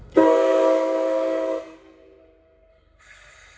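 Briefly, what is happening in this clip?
Whistle of the D51 steam locomotive No. 146.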